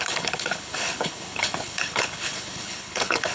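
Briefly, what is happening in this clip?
Irregular sharp plastic clicks and snaps as the bottom base panel of an MSI gaming laptop is pried away from the chassis with a plastic pry tool.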